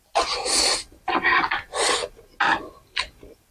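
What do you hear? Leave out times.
Close-up chewing and crunching of crispy food, including crispy scrambled egg, pancit noodles and chicharon.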